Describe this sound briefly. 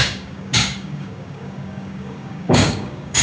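Hands handling small parts over an open laptop's motherboard: about twenty sharp, irregular clicks and taps.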